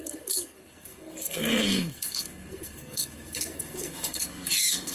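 A fork clinking and scraping in a steel bowl as egg food is mashed, over birds calling, with one low call falling in pitch about one and a half seconds in and a shrill call about four and a half seconds in.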